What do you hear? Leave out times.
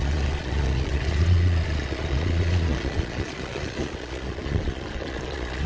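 A vehicle running.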